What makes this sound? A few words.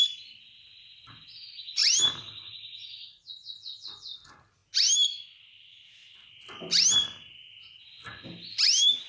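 canary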